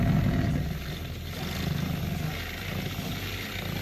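Cordless drill running under load, a 6 mm twist bit cutting through the sheet-steel edge of a car door. The motor and grinding are loudest in the first second, then carry on steadily.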